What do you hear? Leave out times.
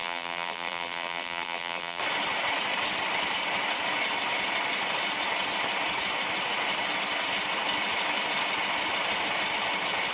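Volkswagen Bay Window bus's air-cooled flat-four engine idling steadily, with a fast, even mechanical clatter.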